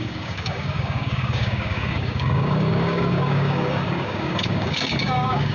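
Steady low rumble of a motor vehicle engine in the background, growing louder around the middle as it passes, with faint background voices. A few sharp clicks cut through, the loudest about four and a half seconds in.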